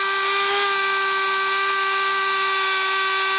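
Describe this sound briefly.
Electric drill driving a reciprocating-saw adapter under a table, its blade sawing through a steel rod: a loud steady motor whine.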